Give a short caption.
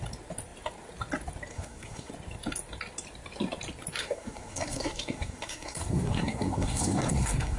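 Heavy rain falling on wet pavement, with close drops dripping and splattering in scattered ticks.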